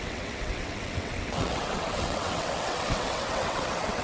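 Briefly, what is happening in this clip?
Mountain stream rushing over granite rocks and boulders, a steady hiss of running water, with wind rumbling on the microphone.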